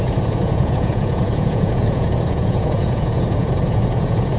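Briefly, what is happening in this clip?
Mercedes-Benz pigeon-transport truck's diesel engine idling steadily, a low, even rumble.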